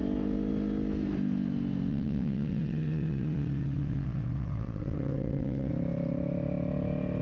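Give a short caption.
Kawasaki Ninja 400's parallel-twin engine heard from on board, rising in pitch under throttle and falling away as the rider rolls off for the turns, several times over, with a few sudden steps in pitch.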